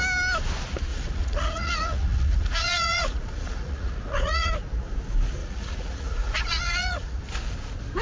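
Calico cat meowing six times, short calls a second or two apart; the last meow is longer, rising then falling in pitch.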